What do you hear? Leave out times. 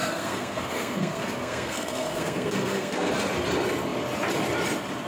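Steady mechanical running noise of an offset printing press, with a few sharp clicks and scrapes as a metal ink knife works yellow ink out of a tin.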